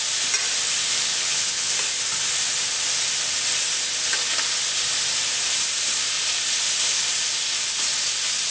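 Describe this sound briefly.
Sliced soy-marinated chicken sizzling in a very hot frying pan as it is stirred and turned, a steady hiss from the marinade's water boiling off on high heat.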